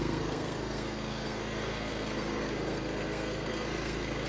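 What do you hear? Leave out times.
Suzuki engine of a 1988 Toro 20622 walk-behind lawn mower running steadily, freshly started from cold.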